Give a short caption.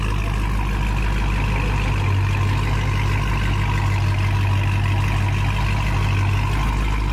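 Dodge Charger Hellcat's supercharged 6.2-litre Hemi V8 idling steadily, loud and deep through a straight-piped exhaust with the mufflers and resonators removed.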